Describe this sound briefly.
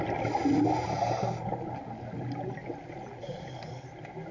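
Scuba regulator breathing underwater.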